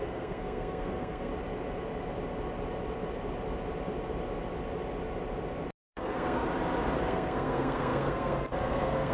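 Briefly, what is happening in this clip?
An SNCB AM08 Desiro electric multiple unit moving off with a steady electric whine.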